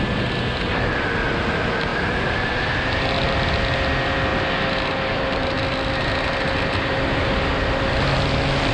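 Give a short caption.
Steady whine of a radio-controlled model aircraft's motor and propeller, heard from a camera on board, over heavy wind rush.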